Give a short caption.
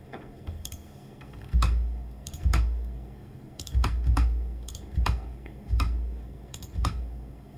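Typing on a computer keyboard: irregular runs of key clicks, each with a dull thump of the keys bottoming out.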